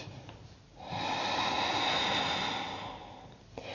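A person's long, soft breath, lasting about two seconds from about a second in; otherwise near silence.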